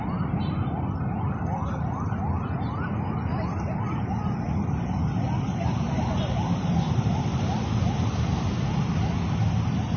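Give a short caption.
Emergency-vehicle siren on a rapid yelp.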